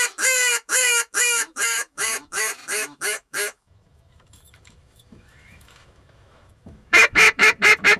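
Hand-blown duck call giving a descending series of quacks that get shorter and quicker, ending about three and a half seconds in. After a short lull comes a louder, faster run of about ten quacks near the end.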